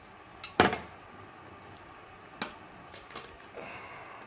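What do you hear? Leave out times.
Hard plastic parts of a Philips MiniVac handheld vacuum knocking and clicking as they are handled and fitted together.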